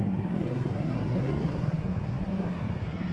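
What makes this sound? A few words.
go-kart engine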